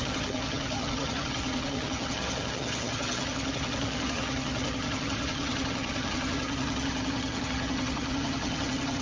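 Micromec mini rice combine harvester running steadily while threshing, its engine pulsing evenly under a constant drone.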